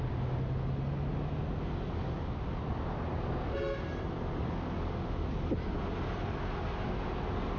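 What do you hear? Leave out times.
Steady wind and road rush on a moving motorcycle, with its engine and the surrounding traffic running underneath.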